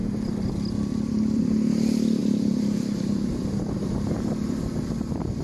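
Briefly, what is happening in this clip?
Motorcycle engine running steadily under way, heard from the pillion seat along with road noise.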